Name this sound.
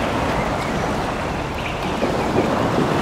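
wind and water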